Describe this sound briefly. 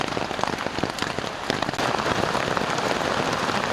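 Heavy tropical rain falling steadily on the rainforest canopy and leaf-littered forest floor.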